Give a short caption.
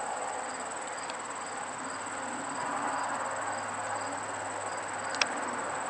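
Insects trilling: one continuous high-pitched trill.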